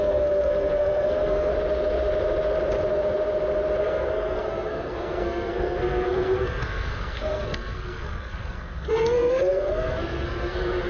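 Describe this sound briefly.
Kugoo G-Booster electric scooter's hub motors whining while riding, the whine's pitch drifting with speed.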